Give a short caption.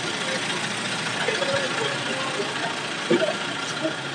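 Street ambience: a steady hum of vehicle noise, with voices of people nearby talking.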